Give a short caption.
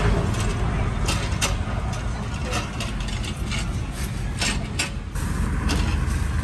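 Scattered sharp clicks and knocks of kitchen utensils, irregular and sometimes in quick pairs, over a steady low rumble of street traffic.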